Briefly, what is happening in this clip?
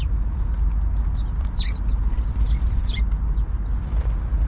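A flock of house sparrows chirping.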